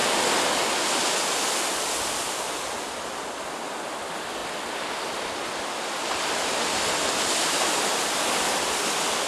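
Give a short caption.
Sea surf breaking on a sandy beach.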